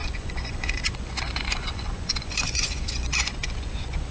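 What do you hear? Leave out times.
Irregular light clicks and short scrapes of hard objects against rock and broken shell, as a hand works a small metal tool into a rock crevice.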